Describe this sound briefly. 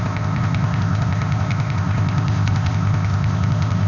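TIG welding arc burning steadily, with the welding machine's constant electrical hum and buzz that does not change throughout.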